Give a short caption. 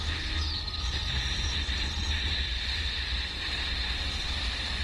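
Motorcycle running at a steady cruising speed: a low, even engine rumble under a steady rush of wind and tyre noise.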